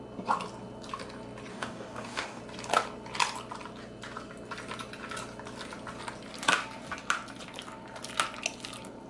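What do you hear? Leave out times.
An XL American Bully eating raw ground meat from a stainless steel bowl: wet licking and chewing.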